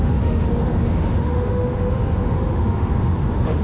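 TransBus Trident's Cummins ISCe straight-six diesel engine running hard under load, heard from inside the bus as a steady low drone with a faint whine over it.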